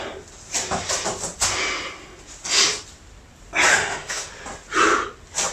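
A man breathing hard from exertion during press-ups, with short, forceful breaths about once a second.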